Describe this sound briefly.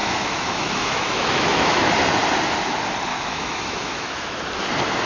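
Small waves washing onto a sandy beach, a steady surf sound that swells and eases.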